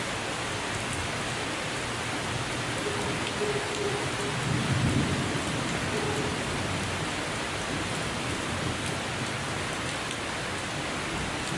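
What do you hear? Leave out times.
Steady rainfall, a dense hiss of drops with individual drops pattering close by. Low rumbles of distant thunder come and go underneath.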